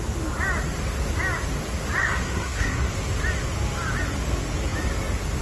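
A crow cawing repeatedly, about one caw every three quarters of a second, growing fainter near the end, over a steady low background rumble.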